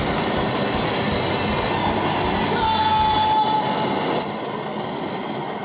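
Long-nozzle gas burner firing a flame at full blast, a loud steady hissing rush. It eases a little after about four seconds and stops right at the end.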